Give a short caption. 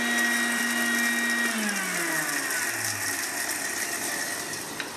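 Panasonic MX-AC300 mixer grinder dry-grinding roasted mustard seeds, ajwain and fenugreek into a coarse powder.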